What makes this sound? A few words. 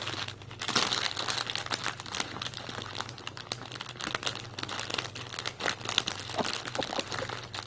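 chip bag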